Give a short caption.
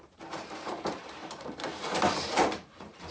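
Thin clear plastic display protector being handled and pressed back together: irregular plastic clicks, crinkles and scrapes.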